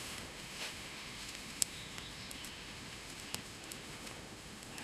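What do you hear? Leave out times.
Wood campfire crackling, with scattered sharp pops from the burning sticks and embers over a steady outdoor hiss.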